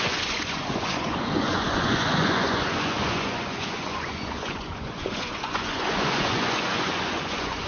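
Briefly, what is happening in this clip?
Small waves washing over pebbles right at the water's edge, heard close up with wind on the microphone; the sea is calm, so the wash swells and eases gently.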